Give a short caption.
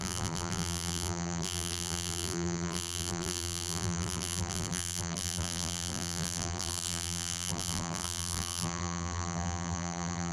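Steady insect chorus.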